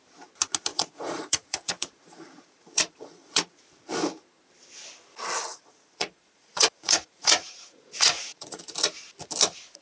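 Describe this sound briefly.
Small magnetic steel balls clicking and snapping together as rows of them are set against a sheet of magnet balls, in sharp, irregular clicks.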